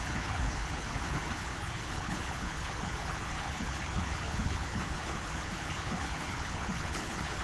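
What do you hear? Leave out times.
Commercial front-loading washing machine on its wash cycle, the drum turning and tumbling the wet load with a steady low rumble.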